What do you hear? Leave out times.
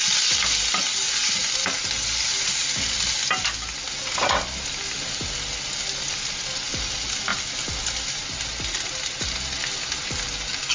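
Sliced onions sizzling in hot oil in a nonstick frying pan, a steady hiss, with scattered knocks and scrapes of a wooden spoon stirring them.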